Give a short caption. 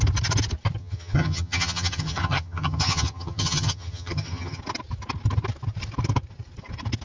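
Hand ratchet clicking rapidly as transmission mount bolts are backed out, in several spells with metallic scraping between them.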